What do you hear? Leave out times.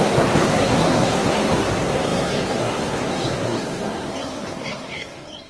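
Steady rush of water over stream rocks, fading out gradually.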